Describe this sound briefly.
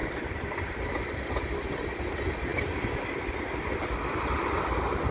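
Freight train of tank cars and boxcars rolling past, its steel wheels on the rails making a steady rumble.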